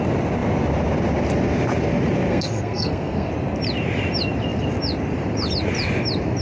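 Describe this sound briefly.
Birds calling.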